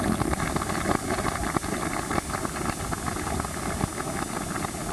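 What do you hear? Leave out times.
Steady rumbling hiss with frequent faint crackles: the background noise of an outdoor camcorder recording, with no clear event standing out.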